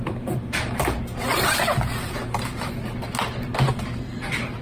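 Folding knife slitting packing tape on a cardboard box: scattered scrapes and a longer ripping rasp about one and a half seconds in, then two sharp clicks a little after the middle.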